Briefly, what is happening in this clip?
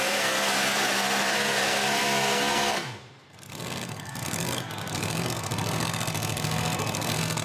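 Supercharged engine of a Ford pulling truck at full throttle under load as it drags a weight-transfer sled.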